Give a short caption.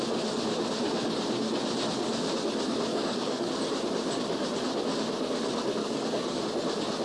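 Footplate of BR Standard Class 9F 2-10-0 No. 92203 on the move, a steady rattling running noise throughout.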